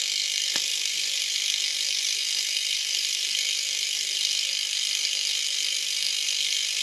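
Wire-in-tube ozone generator tube running, giving a steady high-pitched hiss from its electrical discharge. A faint click comes about half a second in.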